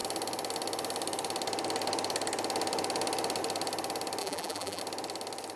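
Film projector running: a steady, rapid mechanical clatter over a whirring hum. It fades out toward the end.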